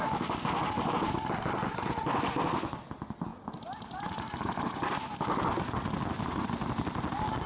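Rapid paintball marker fire from several guns at once, a fast continuous rattle of shots, easing off briefly about two and a half seconds in.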